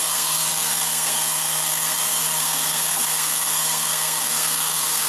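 Tap water running steadily into a sink, an even hiss, with a steady low hum underneath.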